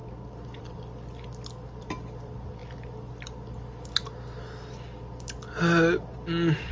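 A person chewing a mouthful of soft cooked pasta, with a couple of light clicks of a metal fork on a glass bowl and two short hummed "mm" sounds about five and a half and six seconds in.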